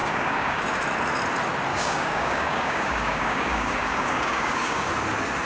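Busy market-street ambience: a steady wash of crowd chatter and traffic, with a brief low rumble about halfway through and a few faint clicks near the end.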